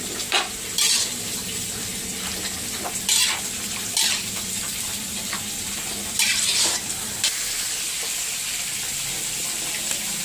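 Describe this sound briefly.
Chicken liver and gizzard adobo cooking in its sauce in a pan under a glass lid, giving a steady sizzle, with several sharp clinks spread through it.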